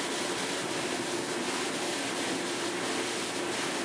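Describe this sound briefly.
1971 Hobart AM commercial dishwasher running mid-cycle: the wash pump's steady roar mixed with water rushing and spraying from the wash arms inside the stainless chamber.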